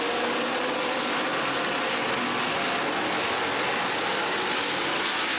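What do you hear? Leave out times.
Stock cars racing around a paved short oval, several engines running hard together in a steady, continuous din.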